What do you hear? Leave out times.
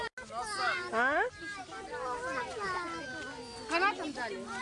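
A crowd of children shouting and chattering at play, many high voices overlapping, with adults' voices among them.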